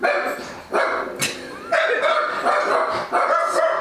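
Small mixed-breed house dogs (beagle, chihuahua and terrier mixes) barking repeatedly in quick bursts, alerting at something going by outside, which the owner guesses was a trash bag rolling past.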